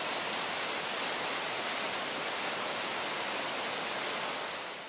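Water rushing through a stone dam sluiceway and crashing into a churning pool below: a steady, loud rush that fades out near the end.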